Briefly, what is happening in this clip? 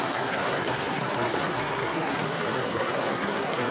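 Steady rain falling on a tin roof: a dense, even patter with no breaks.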